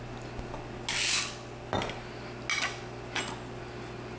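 Stainless steel cocktail shaker parts clinking and knocking as the metal cap is picked up and handled: a short rustle, then three separate sharp metallic knocks.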